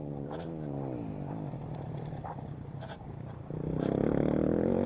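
Dirt bike engine revving up and down, then a louder, steady engine note that sets in suddenly about four seconds in.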